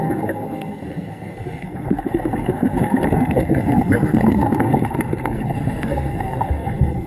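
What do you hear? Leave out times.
Scuba divers' exhaled air bubbling out of a regulator underwater.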